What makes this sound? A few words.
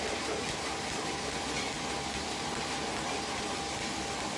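flour mill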